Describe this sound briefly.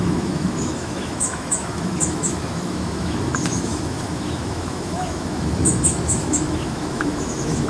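Small songbirds chirping: short, very high chirps in quick runs of three or four, with single chirps in between. A steady low rumble runs underneath.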